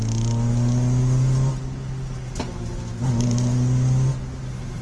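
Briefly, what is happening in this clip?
Citroën Saxo track car's engine, heard from inside the stripped cabin, pulling hard through the gears.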